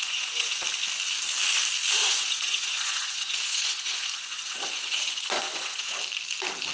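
Fatty beef slices sizzling in a nonstick frying pan in their own rendered fat, with no added oil. A plastic spatula scrapes and knocks against the pan a few times as the slices are turned over, the sharpest knock a little after the middle.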